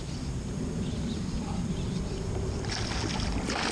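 A hooked fish splashing at the surface beside a small boat, with two short splashes, the louder one near the end. Under it runs a steady low rumble of wind and water against the hull.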